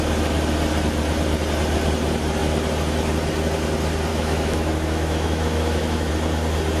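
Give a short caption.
Small single-engine high-wing plane's engine and propeller running at a steady cruise, heard from inside the cabin as an even low drone with steady pitched tones above it.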